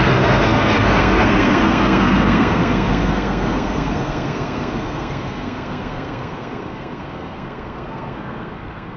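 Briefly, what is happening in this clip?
Jet airliner flying overhead on its approach.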